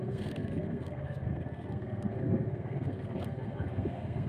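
Motorcycle engine running steadily as the bike rides along, with a fast even throb. A few short knocks and rattles sound over it, the sharpest near the end.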